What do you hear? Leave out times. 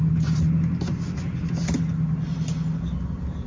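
Typing on a Logitech K380 keyboard with round, low-profile scissor keys.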